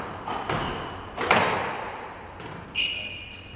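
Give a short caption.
Squash rally.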